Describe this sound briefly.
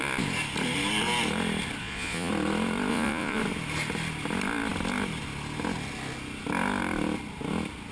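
Dirt bike engine heard from the rider's helmet, its revs rising and falling with the throttle over a rough trail.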